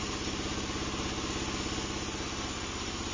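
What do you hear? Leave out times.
Sawmill band saw and its power unit running steadily, a continuous machine drone.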